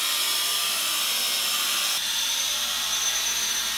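Handheld angle grinder cutting through a steel steering tie rod tube, a steady hiss of the disc in metal. About halfway through the character changes and a thin high whine comes in.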